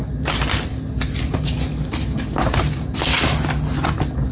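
Paper banknotes and plastic binder pockets rustling as cash is handled and tucked into a ring binder, in irregular short rustles, loudest about half a second in and again a little past three seconds.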